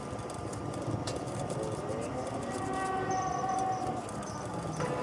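Wet sandpaper being rubbed by hand over a painted steel motorcycle fuel tank: a soft scratchy rasp with scattered small clicks.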